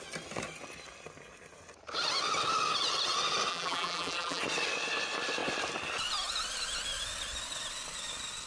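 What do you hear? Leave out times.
Cordless drill motor driving a bicycle's rear wheel through a homemade belt-and-pulley drive, giving a high whine that rises and falls in pitch as its speed changes.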